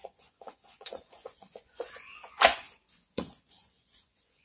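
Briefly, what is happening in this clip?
Rolling pin working dough on a steel plate: soft rubbing with scattered light knocks and taps.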